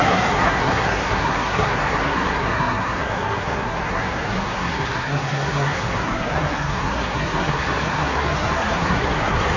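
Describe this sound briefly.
Wet city street ambience: a steady hiss of rain and tyres on wet pavement over a low hum of engines, slowly swelling and easing as traffic passes.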